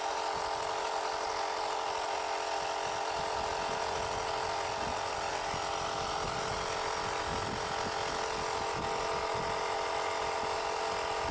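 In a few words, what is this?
air compressor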